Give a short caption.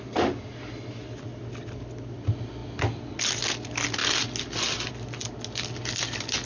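Trading cards and pack wrappers being handled: a few sharp clicks.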